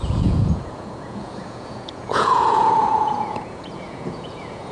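A person's breathy sigh about two and a half seconds in, the loudest sound, sliding slightly down in pitch and holding for about a second. A brief low rumble comes just before, and faint bird chirps sit in the background.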